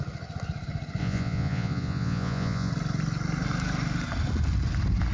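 BMW motorcycle engine running as the bike rides off-road over dirt, a fast low pulsing that gets louder about half a second in. Heavier low rumbling and a knock come near the end.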